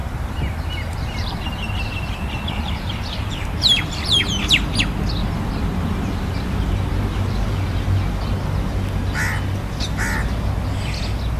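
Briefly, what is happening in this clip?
Wild birds chirping and calling in scattered short bursts, over a steady low background rumble.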